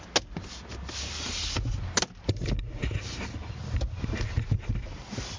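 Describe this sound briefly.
Plastic centre-console trim of a 2010 Mazda CX-7 being pressed back into place by hand: about five sharp clicks as trim clips snap in, with plastic rubbing and scraping in between.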